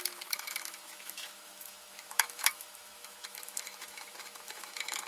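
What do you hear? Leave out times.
A hand screwdriver driving the screws of a UPS's sheet-metal cover: small irregular clicks and fine ticking as the screws turn, with a few sharper metallic clicks.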